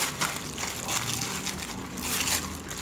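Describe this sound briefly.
Thin plastic sheet crinkling and rustling as wet meatball dough is squeezed and shaped inside it by hand, coming in spells with short quieter pauses.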